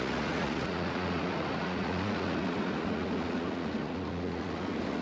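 Steady rush of wind and road noise from a bicycle ridden through a road tunnel and out onto the street, with a low steady hum underneath.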